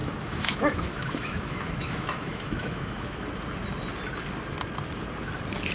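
A dog barks in the background about half a second in, over steady low outdoor noise. A few short, high chirps follow later.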